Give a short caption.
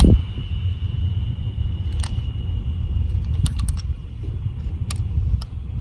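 Small hard parts being handled and set down.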